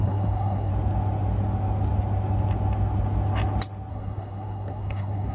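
Steady low hum with a faint steady whine above it, and small clicks of multimeter test probes and a clip being handled on a sensor's wire leads. A sharper click comes about three and a half seconds in, after which the hum is a little quieter.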